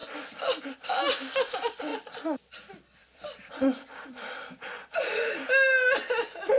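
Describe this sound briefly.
A woman sobbing hysterically in short, gasping bursts.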